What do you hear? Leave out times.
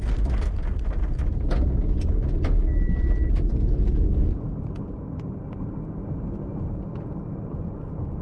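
Gusty storm wind buffeting the microphone.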